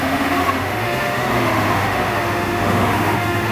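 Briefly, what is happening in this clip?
Gas-powered ice auger engine running under load as it drills through river ice, its pitch repeatedly sagging and recovering as the bit bites into the ice.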